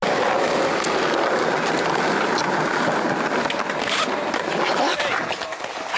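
Skateboard wheels rolling on rough street pavement, a loud steady rolling noise, with several sharp clacks of a board on concrete.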